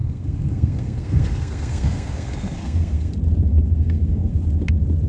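Car driving through shallow water running over a concrete causeway, heard from inside the cabin: a steady low rumble, with a hiss of water splashing under the tyres for a couple of seconds about one and a half seconds in.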